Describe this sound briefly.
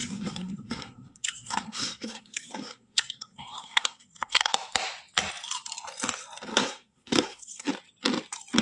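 A person biting into and chewing hard white ice: many sharp crunches and cracks, close together.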